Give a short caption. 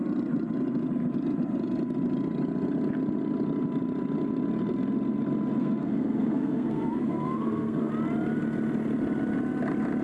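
Steady loud rumble with the thin whine of a large model Hawker Hurricane's Hacker A60 electric motor.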